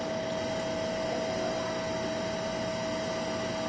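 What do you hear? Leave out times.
Arterki MF127B saw blade grinding machine running, its grinding wheel spinning with a steady whine.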